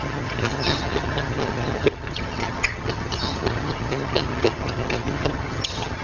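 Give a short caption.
Close-miked eating sounds: chewing of boiled spinach and sambal, with many small wet mouth clicks, over a steady low hum.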